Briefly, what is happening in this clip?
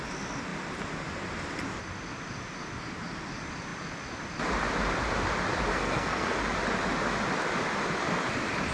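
Rushing river water across a series of cut-together clips.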